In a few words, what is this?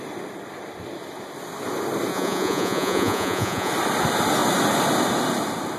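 ocean waves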